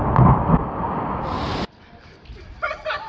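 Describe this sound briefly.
Sound of mistimed flip clips.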